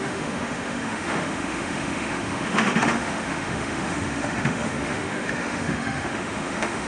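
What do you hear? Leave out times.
Hidromek backhoe loader's diesel engine running steadily as its rear bucket digs out broken asphalt, with scattered knocks and clanks of the bucket and asphalt chunks.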